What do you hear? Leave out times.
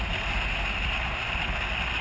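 Motorcycle riding at speed, its engine note rising steadily as it accelerates.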